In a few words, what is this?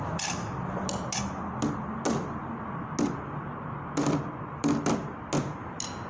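improvised drums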